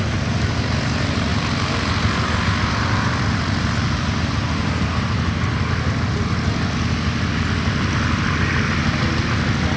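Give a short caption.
Bell UH-1D Huey helicopter running on the ground, its turboshaft engine and two-blade main rotor giving a steady noise with a fast, even low beat.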